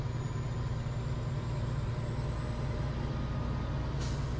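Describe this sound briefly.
Peterbilt 379 semi truck's diesel engine running steadily, with a faint high whine that rises and falls.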